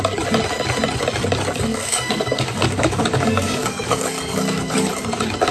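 Wire balloon whisk beating a runny egg, sugar and honey filling in a stainless steel bowl: a fast, steady rattle of the wires striking the metal bowl.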